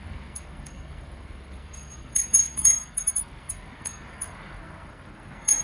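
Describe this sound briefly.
Furin (Japanese wind bell) ringing as its clapper strikes the bell, swung by the wind on its paper strip.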